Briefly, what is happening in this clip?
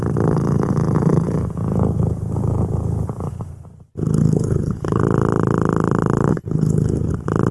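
A cat purring steadily, in long stretches broken by short pauses.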